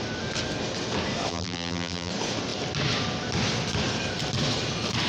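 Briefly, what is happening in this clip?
A ball bouncing repeatedly on concrete, each bounce a sharp thud.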